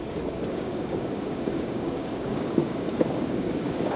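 Broken river ice floes moving downstream after the ice sheet has given way, grinding and cracking against one another in a dense crackling rush, with two sharper cracks near the end.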